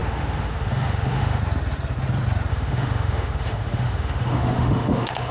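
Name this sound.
engine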